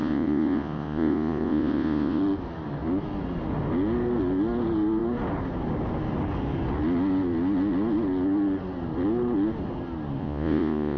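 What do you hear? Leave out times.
Husqvarna motocross bike engine revving hard and easing off again and again, its pitch repeatedly climbing and dropping as the rider works the throttle and gears around the track, with a few brief throttle chops. Heard on board from the rider's helmet camera.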